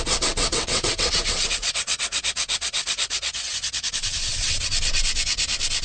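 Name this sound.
sandpaper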